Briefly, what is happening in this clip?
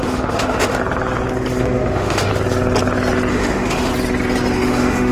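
Helicopter flying overhead: a steady drone that grows gradually louder. A few light knocks close by.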